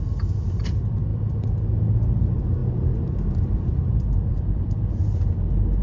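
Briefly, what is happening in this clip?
Car cabin road noise while driving: a steady low rumble of tyres and engine.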